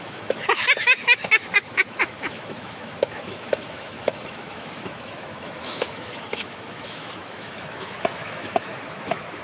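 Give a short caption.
Fast-flowing floodwater rushing steadily, with repeated small splashes and pours of water scooped up by hand.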